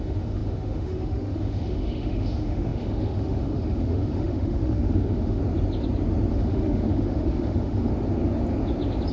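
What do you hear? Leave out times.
Low rumble of the diesel locomotives of an approaching freight train, still out of sight, growing slowly louder. The consist is BNSF GE power, one Evolution-series unit and two Dash 9-44CWs. Birds chirp briefly a few times over it.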